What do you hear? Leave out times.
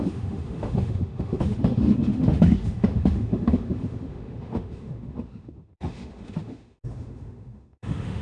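Passenger train heard from on board while running.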